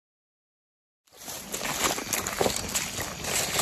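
Dead silence for just over a second, then rustling and crunching of leaves and brush with footsteps as someone moves through thick vegetation, with crackles from twigs and handling.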